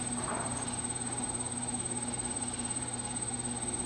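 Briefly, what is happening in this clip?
Electric potter's wheels running with a steady hum and whine, broken by three short sharp knocks.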